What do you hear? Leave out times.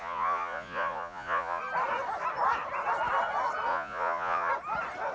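A large pack of sled huskies yelping and barking all at once, many overlapping voices in an excited din.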